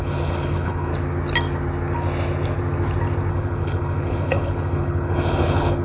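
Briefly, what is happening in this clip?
Wooden chopsticks and a wooden spoon clicking against a ceramic bowl as soupy instant noodles and meatballs are stirred and lifted, with wet squishing of the noodles. A steady low hum runs underneath.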